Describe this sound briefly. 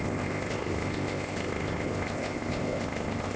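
Gas-engine two-stage snowblower running steadily while throwing snow out of its chute.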